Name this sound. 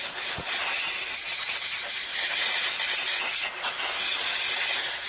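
air blow gun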